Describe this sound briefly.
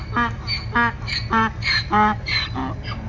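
A donkey braying: one long rising call.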